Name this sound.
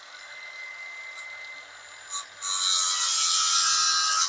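flap disc sander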